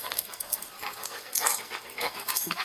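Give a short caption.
Bernese mountain dog playing rough, with scuffling of paws and fur and short play noises from the dog.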